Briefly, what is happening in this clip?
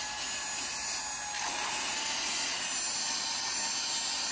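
Lydsto Duo Plus cordless handheld vacuum running on its first power setting with a steady high whine, sucking up spilled coffee and dry vermicelli with small rattles of debris.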